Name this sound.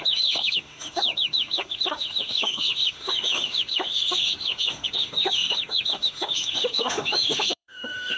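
chicks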